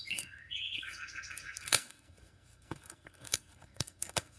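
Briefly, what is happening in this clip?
Die-cut pieces of a 3D puzzle being pushed out of their sheet: repeated sharp snaps and tearing of the board, with a few short squeaky scrapes as pieces rub free.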